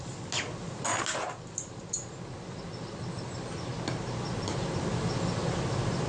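Small metal clicks and taps of a fine screwdriver and tweezers against the shutter of a Kodak Retina IIIc as its tiny retaining screw is set in place. There are a handful of sharp ticks, the loudest about a second in.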